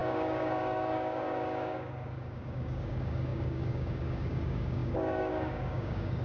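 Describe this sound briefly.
BNSF freight train's diesel locomotive horn sounding the grade-crossing warning, long, long, short, long, over the drone of the approaching locomotive engines. The engine drone grows louder after the fourth blast.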